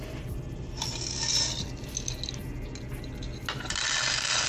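Loose Lego pieces clattering as they are tipped out of a mug into a tray. A few soft clinks come first, then a dense rattle starts about four seconds in as the pieces pour out.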